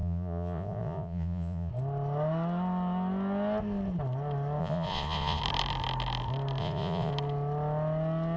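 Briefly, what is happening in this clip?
Mazda Miata's four-cylinder engine heard from inside the cabin during an autocross run, revs climbing and dropping again and again as the car accelerates and lifts between cones.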